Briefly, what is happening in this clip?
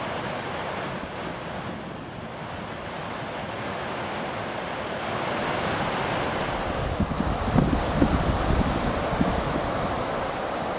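Steady rush of whitewater from a mountain creek cascading over boulders.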